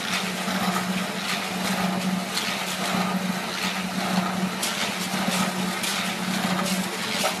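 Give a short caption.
Electric concrete mixer running with a steady hum, with irregular scraping and slopping of wet concrete being worked by hand with a hoe.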